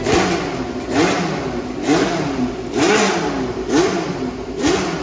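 Racing car engine being blipped, the revs rising and falling quickly about once a second.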